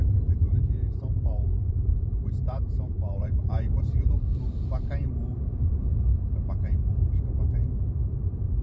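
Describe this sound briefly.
Steady low road and engine rumble heard inside a moving car's cabin at highway speed.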